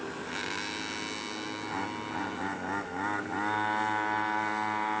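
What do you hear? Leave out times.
Small high-revving engines of pocket bikes and a mini kart running on the track, the pitch rising and falling with the throttle.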